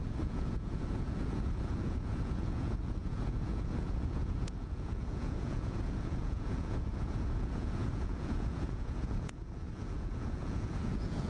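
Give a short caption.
Motorcycle cruising at motorway speed: steady wind rush mixed with engine and tyre noise.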